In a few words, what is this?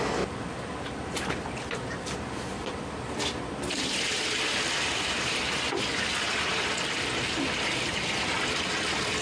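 pouring water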